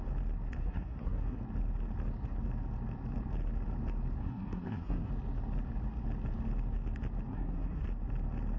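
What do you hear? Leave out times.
Velomobile rolling fast along an asphalt bike path: a steady low rumble of tyres on the road with a faint hum, heard from inside the fairing.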